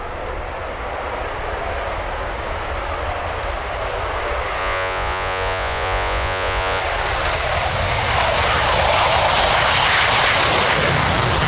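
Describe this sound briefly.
Sukhoi Su-22 jet, its Lyulka AL-21F-3 turbojet running loud on departure.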